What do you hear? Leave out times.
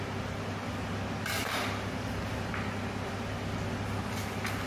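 A steady background hum, with a few brief scrapes and clicks of a knife cutting and peeling papaya.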